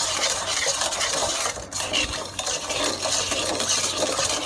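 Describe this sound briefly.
A wooden spatula stirs sugar into a milky liquid in a rice cooker's inner pot, scraping and swishing steadily.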